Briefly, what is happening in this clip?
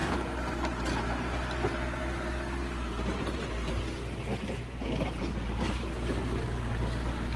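Komatsu D20A bulldozer's diesel engine running steadily, with a few short, faint higher whines over it.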